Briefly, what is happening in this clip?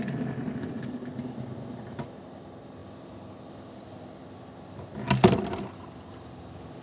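A die-cast toy car's wheels roll across a smooth plastic surface.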